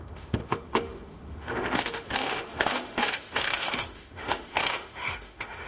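Cordless impact wrench with a 13 mm socket running in several short bursts, loosening the bolts of a car's exhaust support plate, with a few sharp metal clicks before the first burst.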